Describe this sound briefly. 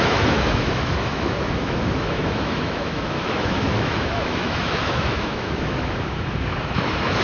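Small sea waves breaking and washing up a sandy beach.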